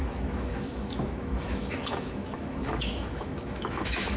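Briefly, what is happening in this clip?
Close-up eating sounds of a seafood boil being eaten: irregular wet clicks, smacks and chewing noises.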